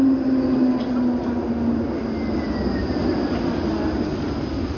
Sound effects > Vehicles
A tram is slowing down speed, closing to a stop yet not fully stopping in the audio. Recorded in Hervanta, Finland, with a Samsung phone.